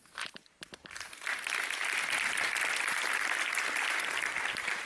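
Audience applauding: a few scattered claps, then many hands clapping together from about a second in.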